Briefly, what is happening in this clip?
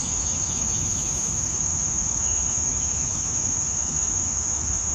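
Steady high-pitched chorus of insects droning without a break in swamp forest.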